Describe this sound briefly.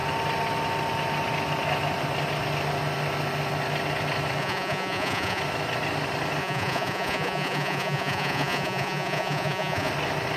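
CNC milling machine cutting an aluminium block with an end mill under flood coolant: steady machine noise of spindle and cut, with a constant hum and no pauses.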